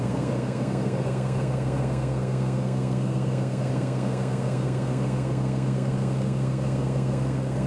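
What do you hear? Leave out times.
Light aircraft's piston engine and propeller droning steadily, heard from inside the cabin during landing and roll-out.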